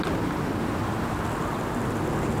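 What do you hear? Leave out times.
Wind on the microphone over a steady low hum, with a couple of faint ticks early on.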